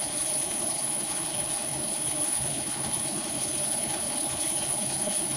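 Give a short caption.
Myford ML7 lathe running steadily.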